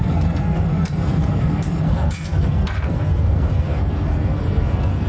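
A loud, steady low rumble like running engines, with a few sharp clicks and taps scattered through it.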